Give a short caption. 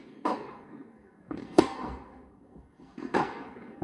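Tennis rally.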